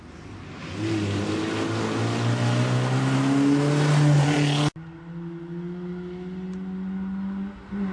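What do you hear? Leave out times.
BMW E46 rally car at full throttle on a special stage: the engine's pitch climbs through each gear and drops at every upshift, with tyre squeal as it slides through corners. The sound comes in several separate runs that cut off suddenly.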